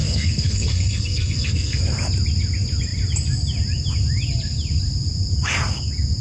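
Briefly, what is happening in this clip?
Riverside ambience: many short bird chirps and calls over a steady high-pitched insect drone, with a low background rumble.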